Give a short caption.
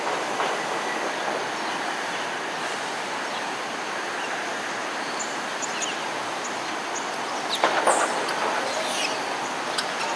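Steady rushing background.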